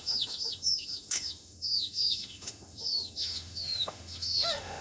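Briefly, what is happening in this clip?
Young chickens peeping and clucking: a steady stream of quick, high, downward peeps, with wing flaps and sharp knocks now and then.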